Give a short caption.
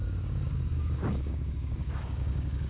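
Royal Enfield Interceptor 650's parallel-twin engine running hard at high road speed, heard from the bike.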